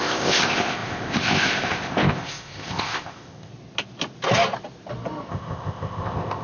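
A Mercedes-Benz E200's door shuts with a heavy thump about one and a half seconds in, and the surrounding traffic noise drops away. A few sharp clicks and a knock follow, then a low steady hum as the car's dashboard electrics come on.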